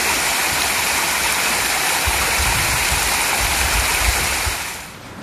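Steady rush of a mountain stream, with irregular low thumps underneath; the rushing drops away about four and a half seconds in.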